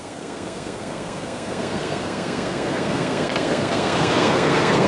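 Steady rushing hiss of an old VHS recording's background noise, growing gradually louder, with one faint click about three seconds in.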